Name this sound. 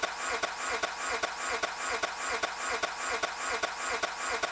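car starter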